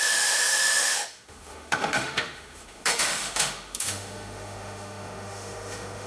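Espresso grinder grinding a single dose into the portafilter, cutting off about a second in. Then a few knocks and clacks as the portafilter is handled and locked into the espresso machine's group head. About four seconds in, the machine's pump starts a steady low hum as the shot begins to brew.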